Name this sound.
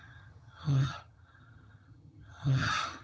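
man moaning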